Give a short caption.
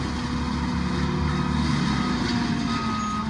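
Cat 299D3 XE compact track loader with a mulcher head running steadily.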